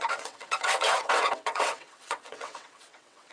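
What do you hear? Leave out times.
Velvet upholstery fabric rustling and rubbing in irregular bursts as it is pulled and smoothed by hand over a padded ottoman, with a few short sharp clicks in between.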